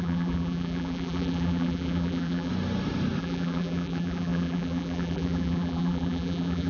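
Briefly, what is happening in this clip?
CrossCountry Voyager diesel multiple unit moving through the station, its underfloor diesel engines running with a steady low drone over wheel and rail noise.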